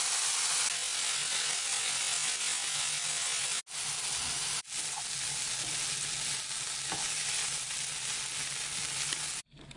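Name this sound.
frying food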